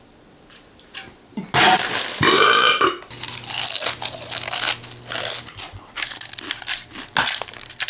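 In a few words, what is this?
burp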